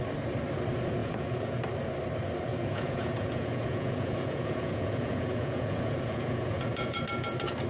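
Steady low hum throughout, with a couple of light knocks and a quick run of ringing clinks near the end as drained cauliflower florets are tipped from a plastic colander into a ceramic bowl.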